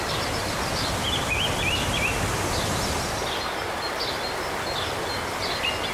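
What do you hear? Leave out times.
Outdoor river ambience: a steady rushing hiss with many small birds chirping over it throughout.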